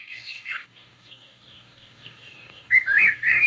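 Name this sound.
bird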